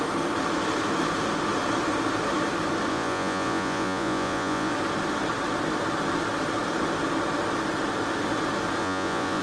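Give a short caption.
Hot air rework station blowing steadily at low airflow (ten percent, 380 °C) while reflowing corroded surface-mount solder joints: an even, unchanging hiss.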